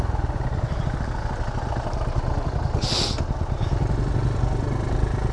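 TVS Raider 125's single-cylinder engine running steadily as the bike is ridden, with one short hiss about halfway through.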